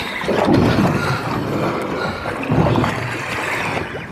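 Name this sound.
waves on hull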